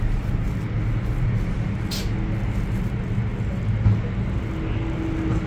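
Steady low rumble heard inside a moving cable-car gondola cabin as it rides along the cable, with a single sharp click about two seconds in.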